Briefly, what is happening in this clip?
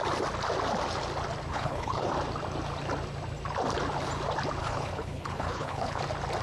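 Water splashing in irregular bursts as a person swims with arm strokes.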